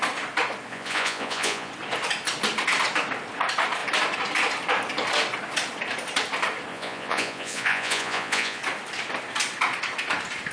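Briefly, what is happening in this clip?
Hailstones pelting the house and patio: a dense, uneven clatter of many small impacts, with some louder hits standing out, heard from inside the house.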